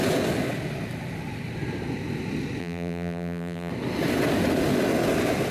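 Sea waves washing on the shore, the surf swelling at the start and again about four and a half seconds in.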